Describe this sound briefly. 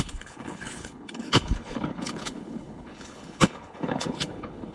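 Shotgun shots and gun handling in a duck boat blind.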